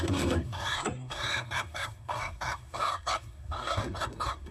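Chickens clucking in many short, repeated calls, with a brief loud rush of noise at the start and a sharp click about a second in.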